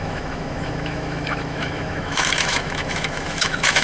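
Food wrapper rustling and crinkling in two short clusters, over the steady low hum of an idling car.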